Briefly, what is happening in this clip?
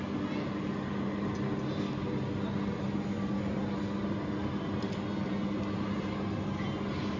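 Ride car of an elevated track ride running steadily along its rail, a constant motor hum under the rumble of the running gear and the hall's background noise.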